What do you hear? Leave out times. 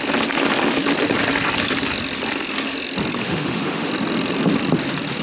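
Mountain bike rolling over a dirt and leaf-covered singletrack.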